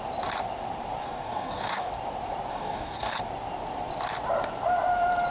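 Three-week-old puppy giving one drawn-out whine near the end, over a steady faint hiss and soft clicks about every second and a half.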